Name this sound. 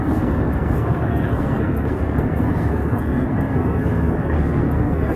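ambient rumble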